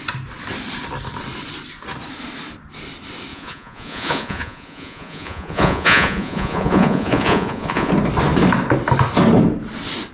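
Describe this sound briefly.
Irregular knocks, clunks and scrapes of parts being handled and fitted together.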